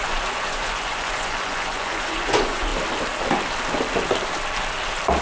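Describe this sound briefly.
Thick sauce simmering in a non-stick frying pan, a steady bubbling sizzle with a few short clicks.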